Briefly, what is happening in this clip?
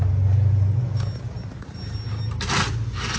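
Cordless Milwaukee right-angle driver driving self-tapping screws into an aluminum fan shroud.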